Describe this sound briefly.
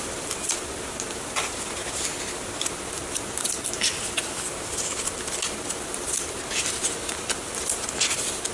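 Photocards being slid into the plastic pocket pages of a ring binder: scattered light clicks and soft rustling swishes of card against plastic sleeve.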